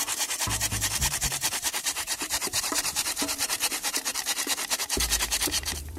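Folding hand saw cutting through a thin wooden pole of a lashed stick table in quick back-and-forth strokes, trimming off a protruding end. The rasping stops about five and a half seconds in.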